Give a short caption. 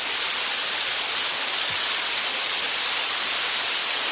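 Steady rush of water from a small waterfall cascading over rocks, an even hiss with no breaks.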